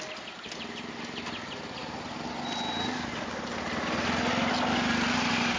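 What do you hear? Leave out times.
Electric multiple-unit suburban train approaching, a steady rolling rumble with a low hum.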